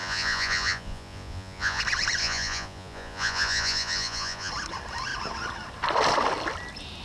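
Fishing reel being cranked in three short spells, a fine rapid whirring tick, as a hooked largemouth bass is reeled in. A louder rush of noise comes about six seconds in.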